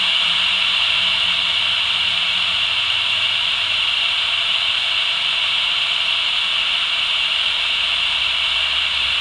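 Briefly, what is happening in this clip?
Cheap walkie-talkie's superregenerative receiver putting out a steady rushing hiss through its small speaker, the noise such a receiver makes when no transmission is coming through.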